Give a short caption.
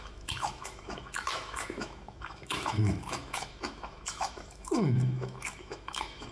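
A person chewing and biting a piece of cow leg and mouthfuls of rice, with many short mouth clicks throughout.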